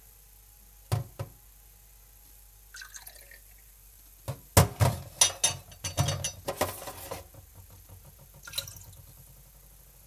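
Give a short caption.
Glass bottles and a shot glass knocked down on a stainless-steel drainboard, between spells of clear spirit being poured and splashed into glasses. The knocks are sharp and come at irregular intervals.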